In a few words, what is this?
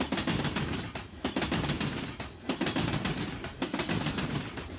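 freight train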